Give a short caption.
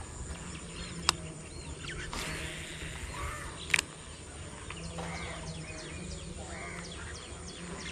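A crow cawing a few times.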